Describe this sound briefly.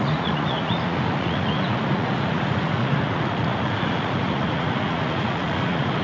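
Outdoor park ambience.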